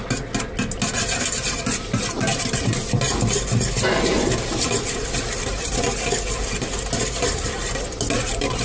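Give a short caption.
Wire whisk beating raw eggs in a stainless steel bowl: a fast, continuous clatter of the wires clicking and scraping against the metal.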